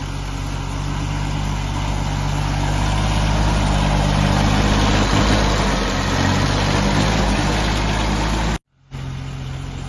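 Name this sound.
tractor engine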